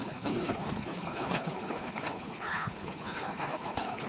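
A crow caws once, a short harsh call about two and a half seconds in, over background chatter of people.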